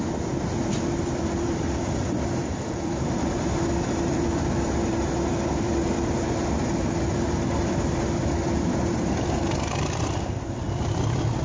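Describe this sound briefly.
Class 37 diesel locomotive's English Electric 12CSVT V12 engine working under power as the locomotive gets under way and runs along the line: a loud steady drone with a few whining glides in pitch from the turbocharger.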